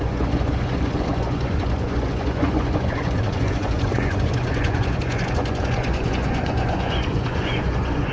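A huge flock of common starlings flying over in a murmuration: a steady whoosh of many wings with a fine crackle, and short chirping calls standing out in the second half.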